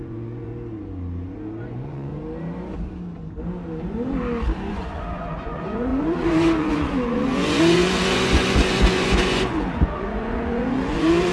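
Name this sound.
car engine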